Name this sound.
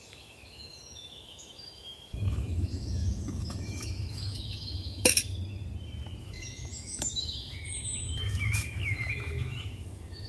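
songbird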